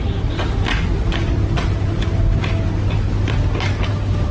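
A tarot deck shuffled by hand, the cards giving irregular sharp clicks and flicks, about two a second.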